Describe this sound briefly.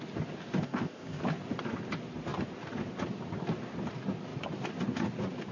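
Automatic car wash heard from inside the car: water spray drumming on the body and glass over a steady rushing.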